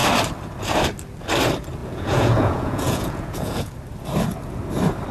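Footsteps crunching on a shingle beach: a run of uneven crunches at walking pace, one every half-second or so.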